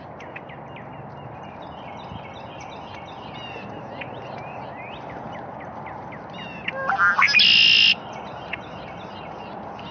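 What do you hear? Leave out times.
Small birds chirping and twittering over steady outdoor background noise.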